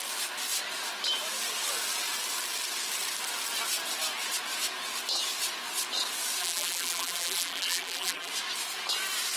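Gas wok burner running steadily under a wok of stir-frying rice noodles, with sizzling and an occasional scrape and clink of a metal spatula against the wok.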